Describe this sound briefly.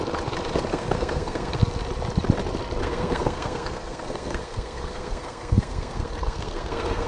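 Bicycle rolling over a gravel mountain track, its tyres crunching and rattling over loose stones in many small clicks. A steady hum runs underneath.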